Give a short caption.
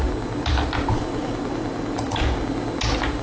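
Sparse, irregular key clicks of typing on a computer keyboard.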